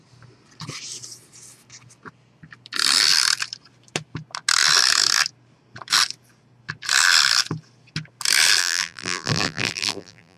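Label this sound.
paper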